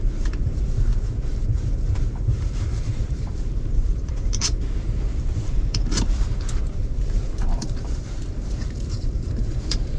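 Steady low rumble, with a few sharp clicks and taps of small parts and tools being worked into the tractor's joystick armrest console.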